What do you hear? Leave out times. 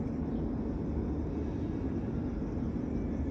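Road traffic running on the highway bridge overhead: a steady low rumble that swells and eases as vehicles pass, with a few faint clicks.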